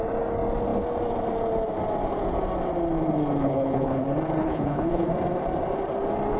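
Electric drive whine from a Monster Moto 1000 electric mini bike being ridden. The pitch dips lower about halfway through as it slows, then climbs back up, over a steady rush of road noise.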